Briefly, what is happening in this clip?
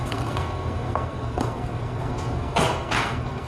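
Light taps, knocks and clicks of a small hand sifter and plastic container while powdered sugar is dusted over a cake.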